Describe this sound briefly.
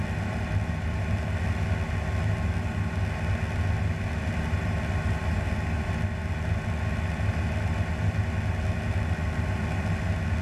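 Propeller aircraft's piston engine and propeller running steadily in cruise flight, a constant loud drone with a strong low hum.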